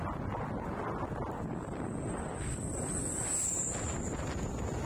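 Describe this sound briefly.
Wind buffeting the microphone over the steady rumble of a vehicle travelling along a road.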